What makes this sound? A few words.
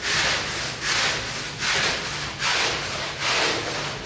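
scrub brush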